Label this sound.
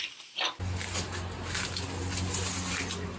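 footsteps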